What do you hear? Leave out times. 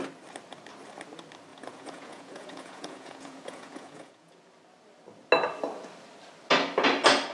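Metal motorcycle roller chain clinking and rattling as it is handled, pulled off the sprockets and laid down, coming in several bursts of clatter with quieter pauses between.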